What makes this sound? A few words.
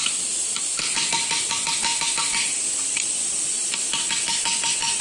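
impact wrench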